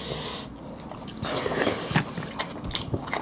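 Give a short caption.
People eating a rice meal close to the microphone: chewing and crunching, heard as a dense string of short clicks and smacks.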